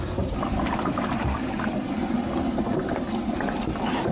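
Short knocks and handling sounds at a bass boat's open live well as a bass is lifted out, over a steady background hiss of water and wind.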